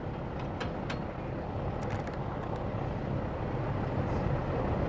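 Steady rushing background noise with a few sharp metallic clicks in the first three seconds, as a steel hex Allen wrench and hands knock against the hay rake's bearing holder and bar.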